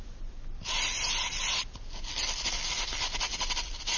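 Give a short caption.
Teeth being brushed with a toothbrush: stretches of scrubbing broken by short pauses, with runs of quick short strokes in places.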